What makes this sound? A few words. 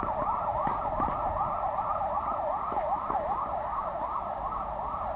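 siren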